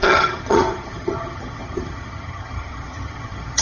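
A plate set down on a microwave oven's glass turntable: two sharp clinks with a brief ring, about half a second apart near the start, then one light click near the end.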